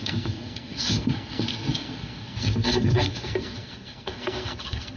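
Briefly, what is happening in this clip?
Handling noise under a sink vanity: a gloved hand rubbing and brushing against the wood, with a few light knocks.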